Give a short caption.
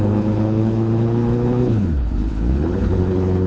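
Honda CBR Fireblade's inline-four engine running under way, its pitch rising and falling as the throttle is opened and closed.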